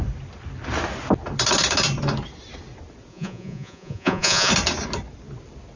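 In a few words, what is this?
ratchet wrench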